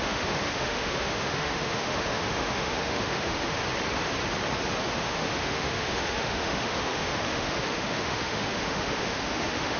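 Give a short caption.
Birds chirping in short high calls over faint outdoor ambience.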